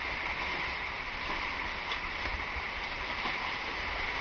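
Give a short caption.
Rushing water of a muddy river running high in flood, heard from a kayak on it.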